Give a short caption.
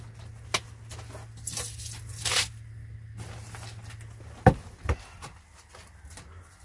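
Sharp knocks and taps at irregular intervals.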